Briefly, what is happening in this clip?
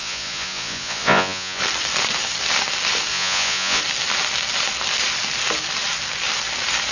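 Ground beef and diced onion sizzling as they fry in a nonstick pan and are stirred with a spatula.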